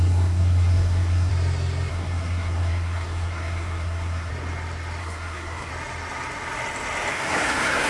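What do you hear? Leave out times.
Motor vehicles on a wet road. A low engine hum comes first.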